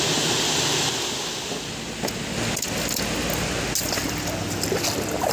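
Shallow rocky river running with a steady rush, with a few sharp footsteps and scrapes on stone between about two and three and a half seconds in, then water sloshing as someone wades in near the end.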